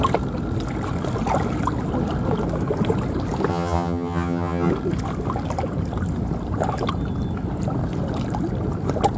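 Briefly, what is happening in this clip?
Small waves lapping gently at the shore, a steady faint wash with scattered small clicks and ticks.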